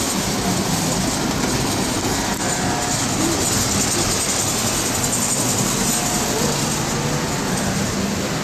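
Toy electric trains running on three-rail tinplate track: a steady whirring, rolling noise with a faint low hum underneath.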